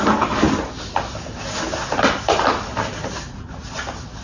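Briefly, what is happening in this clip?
Cardboard packaging being handled: rustling and scraping as a small cardboard accessory box is lifted out of a molded cardboard tray.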